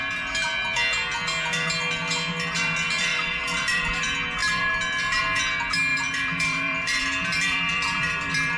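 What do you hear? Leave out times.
A herd's large cowbells clanging and ringing without a break as the cows walk and graze, many overlapping bell tones in a dense jumble.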